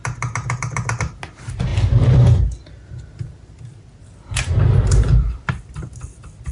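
Rapid light clicking, then two brief louder rustling handling noises, from hands working on a cassette deck's tape transport mechanism.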